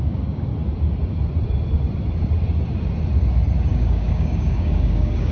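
Steady low rumble of wind buffeting the microphone, with a faint click near the end.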